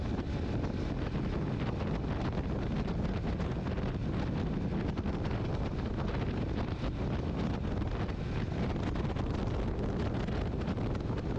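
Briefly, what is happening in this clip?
Motorcycle riding along at road speed: the engine running steadily under heavy wind rush on the microphone.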